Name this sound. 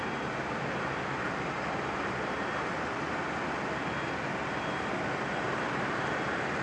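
heavy truck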